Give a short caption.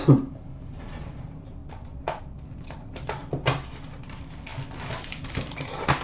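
A sealed box of hockey cards being handled and opened by hand: scattered taps and clicks of cardboard and packs on a glass counter.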